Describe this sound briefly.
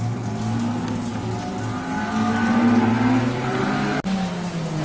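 Small front-wheel-drive rally cars, Peugeot 106s among them, driven hard past the camera: engines revving high, pitch climbing and dropping again and again through gear changes and lifts, over steady tyre noise.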